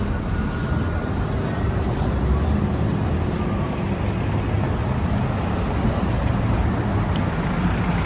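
City street traffic: a steady low rumble of vehicle engines and road noise.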